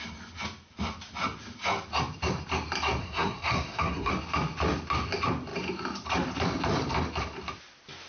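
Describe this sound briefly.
Hand-forged drawknife, made from an old file, shaving a wooden board in quick repeated pulls, each with a rasping scrape.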